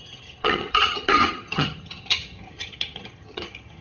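Aluminium pressure cooker clinking and knocking as its lid is fitted and closed, a string of sharp metal taps, some with a short ring.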